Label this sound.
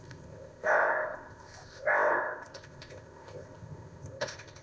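dog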